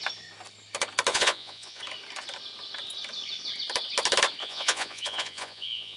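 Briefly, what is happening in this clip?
Birds chirping, including two long runs of short, evenly spaced chirps, over frequent irregular sharp knocks and clicks.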